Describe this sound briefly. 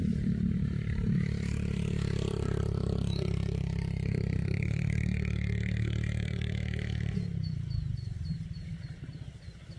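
An engine running.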